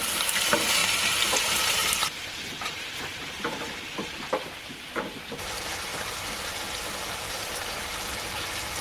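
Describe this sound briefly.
Steaks sizzling in hot oil in a frying pan, a steady frying hiss.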